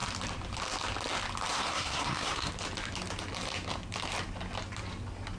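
Smith's potato chip bag crinkling densely as it is handled and pulled open, then settling to a few light rustles after about four and a half seconds.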